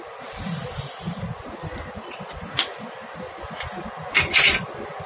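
A felt-tip marker drawing faintly along a clear plastic ruler on thin silky fabric. A little over two seconds in comes a single light click as the marker is set down. About four seconds in, a short, louder double rustle and scrape follows as the ruler is slid off the fabric.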